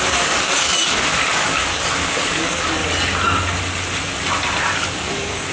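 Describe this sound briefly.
Chicken and potatoes sizzling in a cast-iron kazan while whole tomatoes are set in with metal tongs; the sizzle slowly dies down.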